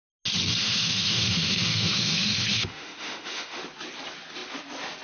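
Water running steadily from a tap for about two seconds, then a grout sponge wiped over ceramic floor tiles, faint irregular rubbing strokes.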